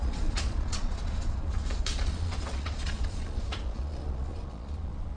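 Paper rustling and crinkling as sheets are pulled from a cardboard mailing box, in a run of sharp crackles that thins out in the second half. A steady low hum runs underneath.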